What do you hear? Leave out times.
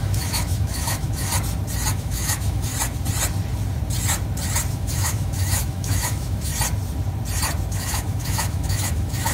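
Sharpie marker tip rubbing on paper as small loops are drawn.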